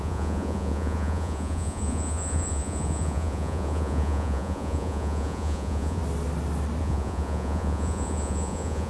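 Steady low rumble of distant road traffic, with a small bird's very high, thin calls coming three times.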